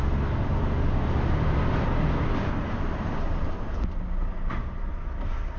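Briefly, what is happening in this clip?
Volvo lorry's diesel engine running as the truck drives, heard from inside the cab with road noise, pulling a load of just under 44 tons.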